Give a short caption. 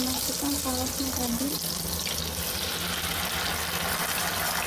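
Diced red onion sizzling in oil in a nonstick frying pan, with a few sharp spatula taps.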